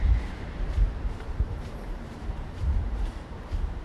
U, Mannheim - Kasimir Malewitsch walk, eight red rectangles
lunch break, no problem